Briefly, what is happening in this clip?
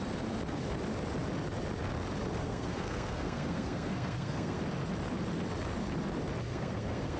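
Royal Enfield Continental GT650's 648 cc parallel-twin engine running at highway speed, heard from the bike under heavy wind noise.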